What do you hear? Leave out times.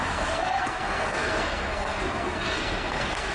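Indoor ice hockey practice.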